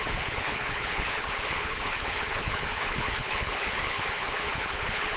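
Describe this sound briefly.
Vertical high-speed slitting-rewinding machine running steadily while it winds film onto rolls.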